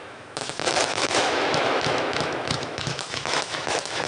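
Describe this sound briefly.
Consumer firework batteries (cakes) firing in quick succession: a dense run of sharp pops, bangs and crackles from aerial bursts.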